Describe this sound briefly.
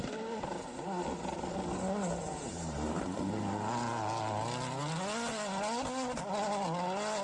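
Ford rally car engine at high revs, its pitch rising and falling again and again with throttle and gear changes. The sound is several short passes cut together.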